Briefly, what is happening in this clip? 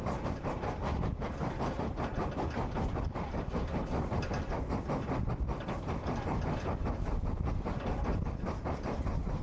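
Frisco 1630, a 2-8-2 Mikado steam locomotive, working hard with a rapid, steady exhaust beat as it hauls a heavy 2900-ton train of 135 empty cars, with wheels clicking on the rail joints.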